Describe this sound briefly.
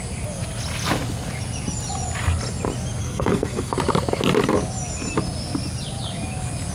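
Birds singing outdoors in bouts of quick, repeated high chirps, over a steady low background rumble.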